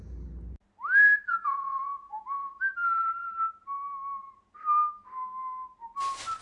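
A person whistling a short tune: a single clear line of held notes, stepping and gliding between them. Near the end, rustling and handling noise comes back in.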